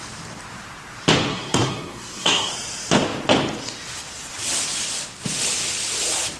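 About five sharp knocks and clatters as carburetor parts are handled and set down on a plastic folding table. After that, a rag is rubbed back and forth across the tabletop for about two seconds.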